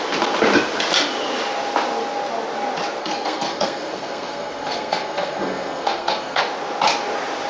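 Irregular light clicks and taps, from a corded desk phone being picked up and its number keys pressed, over a faint steady hum of room tone.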